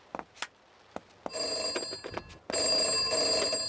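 A telephone ringing twice, each ring about a second long, just after the last beep of a number being dialled on a push-button phone.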